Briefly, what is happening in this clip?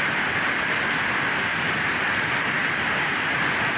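Hailstorm pelting a lake's surface and the surrounding shore: a dense, steady hiss of countless impacts that never lets up.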